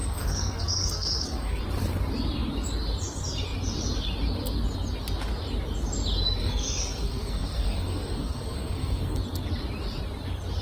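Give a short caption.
Garden birds chirping and calling, faint and scattered, over a low steady rumble.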